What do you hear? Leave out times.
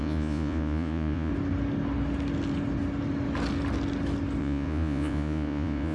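A steady hum with one constant tone over even background noise.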